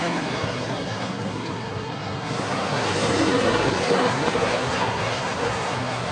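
City road traffic: cars passing on a busy street, a steady rush of engine and tyre noise that swells louder about three seconds in as a car goes by close.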